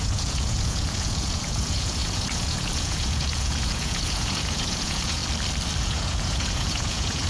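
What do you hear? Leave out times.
Catfish pieces deep-frying in a pan of hot oil on a propane camp stove: a steady crackling sizzle over a low rumble.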